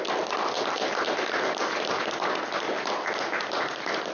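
Congregation applauding: many people clapping at once in a dense, steady patter.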